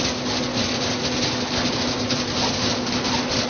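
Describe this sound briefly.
Waste paperboard handling machinery running.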